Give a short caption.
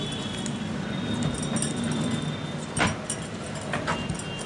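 Knitting needles clicking faintly as stitches are worked.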